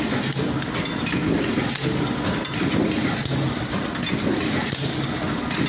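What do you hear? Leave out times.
Hot-forging hexagon-nut production line running: a continuous clatter of metal parts clinking and knocking over machinery noise, with a thin steady tone.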